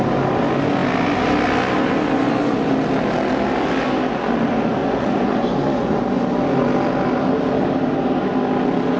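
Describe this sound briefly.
Several Japanese auto race (oval-track) motorcycles running practice laps, their 600 cc four-stroke twin engines held at high revs. The engine notes overlap and run continuously, wavering in pitch as the bikes circle the track.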